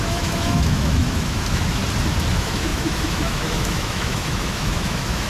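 Steady downpour of rain.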